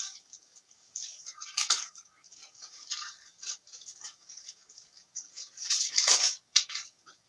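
Packaging rustling and crinkling in irregular short bursts as a small toy figure is unwrapped by hand, with a longer, louder crinkle about six seconds in.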